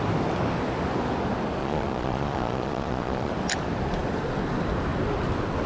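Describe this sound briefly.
Steady wind rushing over the microphone together with surf breaking on choppy water.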